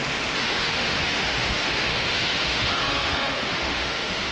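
Churning white water of a river rapids ride rushing around the raft, a steady loud whoosh.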